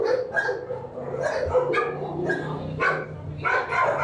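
Shelter dogs in kennels barking over and over, short barks coming several times a second. A low steady hum sits underneath from about a second in.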